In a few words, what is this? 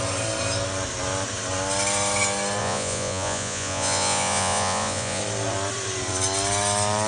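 brush cutter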